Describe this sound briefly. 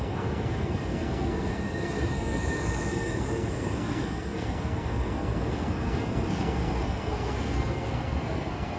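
Hankyu 5300 series electric train pulling out and gathering speed, heard on board: a steady rumble of motors and wheels on the rails.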